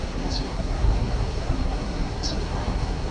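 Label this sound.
bird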